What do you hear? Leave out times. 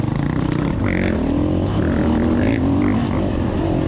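Enduro dirt bike engine running hard on a trail ride, revving up and dropping back again and again as the throttle is worked.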